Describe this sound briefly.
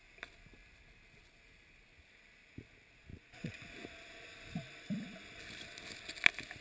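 Underwater sound picked up by a submerged camera: a low, muffled wash with scattered sharp clicks and knocks.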